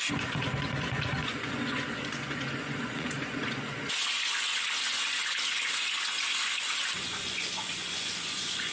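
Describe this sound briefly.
Kitchen tap running into a stainless steel sink while hands are washed under the stream, the water splashing off them.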